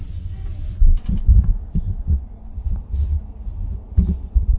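Steady hiss, then from about a second in, irregular low thumps and rubbing as hands handle a desktop microphone on its stand and brush the wooden desk right beside it.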